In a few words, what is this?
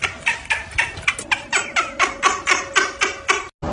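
laughter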